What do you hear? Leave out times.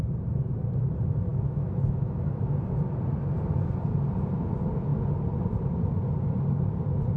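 Tesla Model 3 RWD Highland at full acceleration: a low road and tyre rumble builds with speed and holds, with a faint rising electric-motor whine as each run gets going.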